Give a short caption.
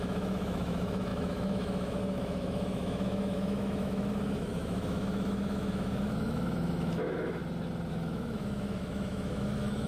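Miniature hand-built V12 engine in a scale model tank running steadily, its speed rising and falling several times.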